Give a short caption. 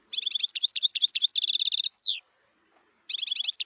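European goldfinch singing.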